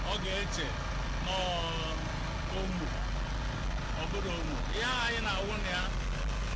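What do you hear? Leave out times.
Several people talking and calling out over a loud, steady low rumble.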